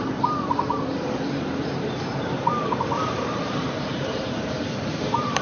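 Short whistle-like animal calls, in small groups every second or two, over a steady outdoor hiss, with one sharp click near the end.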